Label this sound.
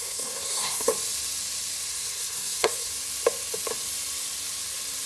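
sautéing vegetables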